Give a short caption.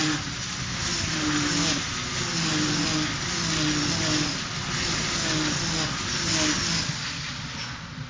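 A stream of Ginetta GT race cars accelerating past at full throttle, engines revving up again and again through the gear changes.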